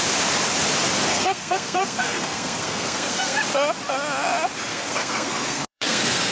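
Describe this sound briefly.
Whitewater rapids rushing in a steady, heavy roar of churning water.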